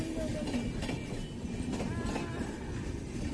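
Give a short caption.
LHB passenger coaches of an express train rolling past at speed.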